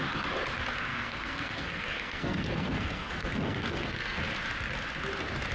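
HO-scale model trains running close by on Kato Unitrack: a steady rolling rattle of metal wheels on the rails, full of small clicks.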